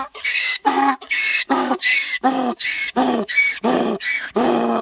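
Donkey braying: a long unbroken run of hee-haws, with high in-breath notes alternating with lower out-breath notes, about six cycles in a row.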